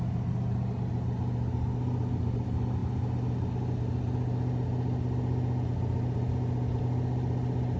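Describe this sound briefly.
1966 Chevrolet Corvette Sting Ray's V8 just after a cold start.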